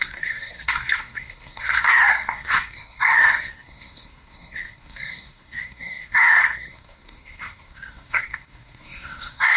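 Birds calling now and then, a few short chirps over a faint, steady high insect drone.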